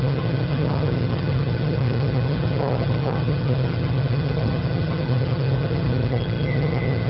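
Steady low electrical hum, with a few faint scratches of a pencil on paper about two and a half seconds in.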